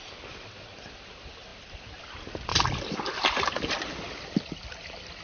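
Shallow river water trickling, with a brief run of splashes and knocks about two and a half seconds in.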